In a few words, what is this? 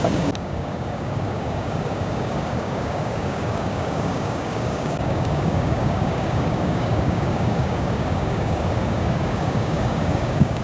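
ocean waves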